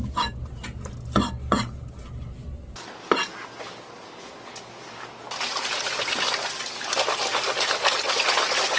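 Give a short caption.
A low hum with several sharp knocks and clatters.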